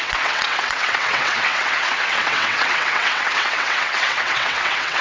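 Audience applauding. A few sharp single claps stand out in the first second, then the clapping goes on steady and even.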